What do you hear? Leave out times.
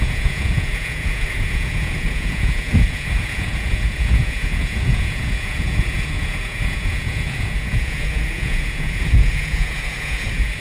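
Open motorboat running at speed: a steady engine and rushing water and wind against the hull.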